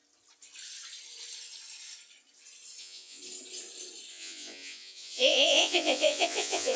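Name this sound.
shower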